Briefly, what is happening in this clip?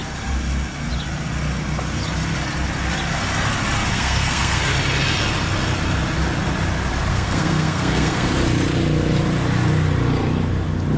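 Street traffic: a motor vehicle's engine running close by over a steady hiss of road noise.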